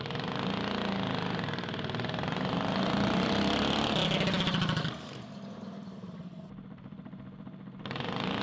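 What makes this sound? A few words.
go-kart engine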